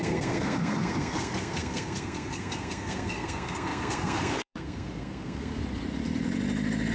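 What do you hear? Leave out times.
Electric trams passing on grass-covered track.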